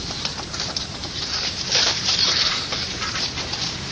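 Shovels being driven into packed snow to probe for a buried body, giving irregular soft crunches over a steady hiss, a little louder about two seconds in.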